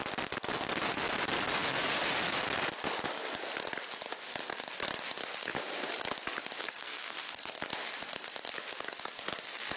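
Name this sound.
firecrackers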